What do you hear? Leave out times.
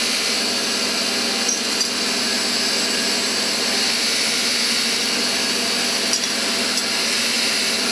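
Steady mechanical hum and hiss of machinery running in a workshop, with a couple of faint metal clicks from pliers working small steel latch parts.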